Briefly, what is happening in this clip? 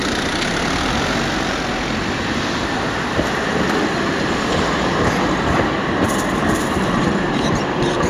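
Old-fashioned tram running on its rails, a steady rumble of wheels and running gear.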